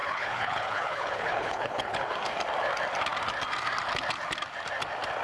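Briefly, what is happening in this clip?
Garden railway model train running along the track, heard from a camera riding on it: a steady mechanical whir with frequent sharp clicks of wheels over rail joints and points.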